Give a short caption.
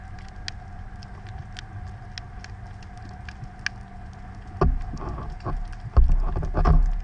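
Underwater ambience: a steady crackle of scattered sharp clicks from the reef, over a faint steady hum.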